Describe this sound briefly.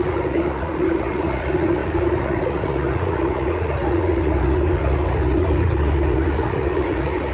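Tri-Rail commuter train of bilevel coaches rolling past, pushed by an EMD GP49 diesel locomotive with a 12-cylinder 645 engine. The steady drone grows louder as the locomotive comes alongside.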